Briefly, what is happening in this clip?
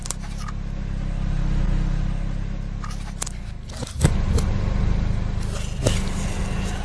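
A car's engine running low and steady as its tyre rolls slowly over small plastic objects, crushing them with a scattered series of sharp cracks, snaps and crackles.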